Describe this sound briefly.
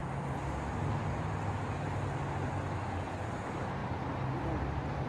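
A steady, low engine drone running on without a break, from a motor out of sight.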